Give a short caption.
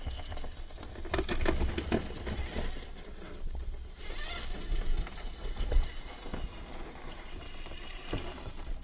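Traxxas TRX-4M micro RC rock crawler climbing foam rocks.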